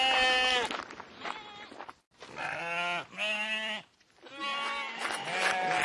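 A flock of sheep bleating, several bleats one after another with short gaps between them.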